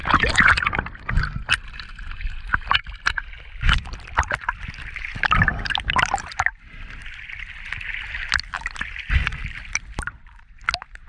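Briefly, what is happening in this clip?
Sea water sloshing and gurgling at the surface, the microphone dipping in and out of the water, with many sharp splashes and bubbling.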